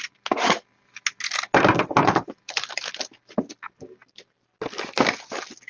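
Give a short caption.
Clear plastic shrink-wrap being torn off a sealed trading-card box and crumpled in the hands: a run of irregular crinkling, ripping bursts.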